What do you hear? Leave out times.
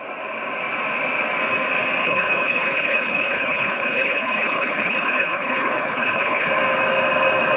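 Frigidaire 5200 BTU window air conditioner switched on with a button click and a short beep.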